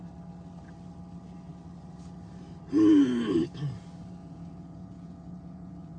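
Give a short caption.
Steady hum of a car idling, heard from inside the cabin.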